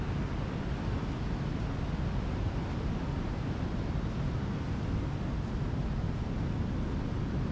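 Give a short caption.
Steady rushing noise of surf and wind on the beach.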